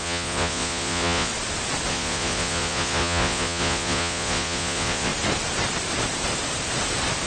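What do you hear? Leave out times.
Loud, steady static-like hiss, strongest in the high end, with no tone or rhythm in it.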